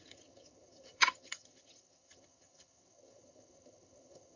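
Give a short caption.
Glossy slime being pressed and mixed by hand, giving sharp, crisp clicks and pops.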